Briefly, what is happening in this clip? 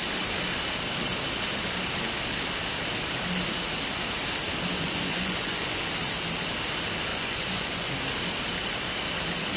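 Steady background hiss of room tone and recording noise.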